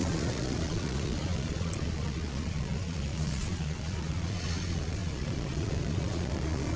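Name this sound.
ambient noise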